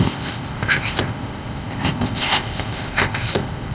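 Tarot cards being dealt one onto another: faint slides and light taps of card on card, several scattered through.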